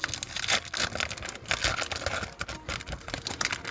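Foil wrapper of a Yu-Gi-Oh! booster pack crinkling and tearing as gloved hands rip it open, a dense run of irregular crackles.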